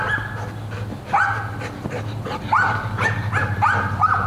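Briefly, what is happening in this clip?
A standard schnauzer barking in quick runs of several barks, again and again, with a low steady hum underneath.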